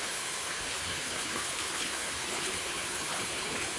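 Heavy rain falling steadily on foliage, roofs and the ground, an even hiss with a single sharp tap about two seconds in.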